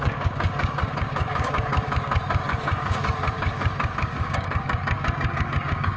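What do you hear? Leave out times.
Kubota ZT140 walking tractor's single-cylinder diesel engine running steadily under load as it pulls a tillage implement through dry soil, with a fast, even beat of firing strokes.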